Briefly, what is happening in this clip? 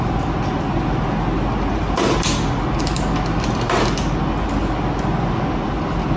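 Irregular clicks and knocks of plastic panels and parts being handled while a Ricoh MP C306 copier's toner hopper housing is taken apart, over a steady low hum.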